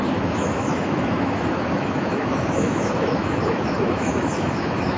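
A continuous high insect drone with a bird repeating short falling chirps through the middle, over a steady low rushing noise.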